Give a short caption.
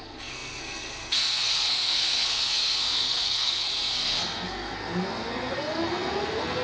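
Ikarus 280 articulated bus heard from inside. A falling whine fades as the bus slows.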